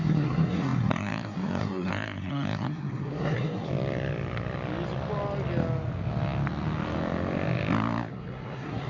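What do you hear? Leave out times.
Quad and dirt bike engines running and revving, rising and falling in pitch, with a voice over them.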